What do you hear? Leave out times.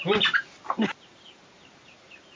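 Chickens calling: a run of short, high, falling chirps like chicks peeping.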